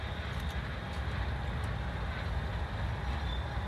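Steady low rumble of an approaching freight train led by GE Dash 9 diesel locomotives.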